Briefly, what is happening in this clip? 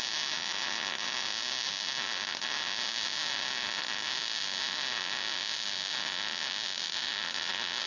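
MIG welding arc on mild steel square tubing, running steadily with an even frying hiss as a bead is laid.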